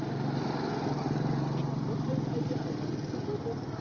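A faint, steady low engine hum that eases off slightly toward the end, with a few faint short chirps in the middle.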